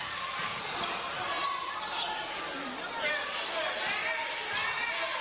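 A basketball bouncing on a hardwood gym court under the steady chatter and shouts of a crowd in a large gym.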